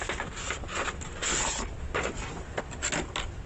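Sheets of lined journaling paper being handled: light paper rustles and small taps, with a longer rustle about one and a half seconds in.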